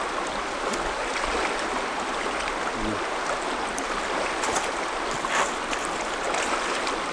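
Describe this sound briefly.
Shallow rocky creek flowing over stones, a steady rush of water.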